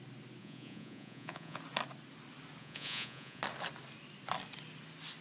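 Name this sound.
metal handling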